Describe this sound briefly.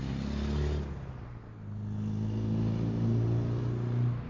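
Heavy road traffic, buses or trucks passing, with engine pitch rising and falling.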